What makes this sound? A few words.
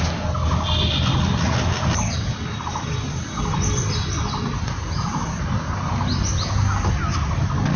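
birds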